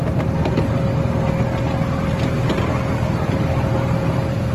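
Miniature railway locomotive's engine running steadily as the train rolls along the track, a constant low hum with a thin steady whine above it.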